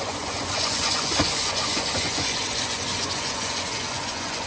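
Sauce sizzling in a hot pan with chicken: a steady hiss that grows brighter a second or two in, with a single knock about a second in.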